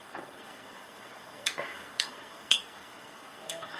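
Three faint, sharp mouth clicks about half a second apart: lip smacks and tongue clicks of a taster working a mouthful of beer.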